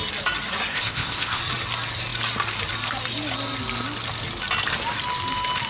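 Fish pieces deep-frying in hot oil in a black iron wok: a steady sizzling hiss, with several sharp clicks and pops while a perforated metal skimmer stirs and turns them.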